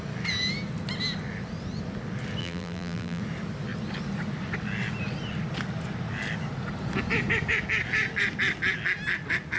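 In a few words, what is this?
duck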